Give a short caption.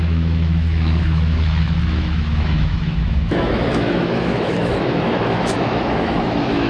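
Twin-engine turboprop airliner's engines and propellers running.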